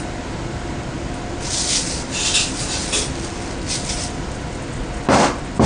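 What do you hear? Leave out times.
Hand food-preparation noises at a steel work table: small scattered clicks and a crinkling of plastic wrap, over a faint steady hum.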